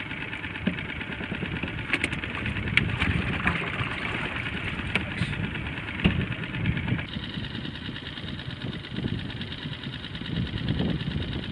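Small boat's outboard motor idling steadily, with a few sharp clicks in the first half.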